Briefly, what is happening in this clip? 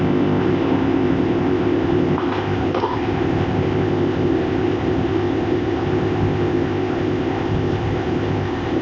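Steady, loud mechanical drone of running machinery with a constant low hum, unchanging throughout.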